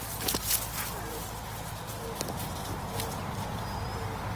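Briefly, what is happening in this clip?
A car engine running, a low steady rumble, with scattered soft footfalls and knocks on grass.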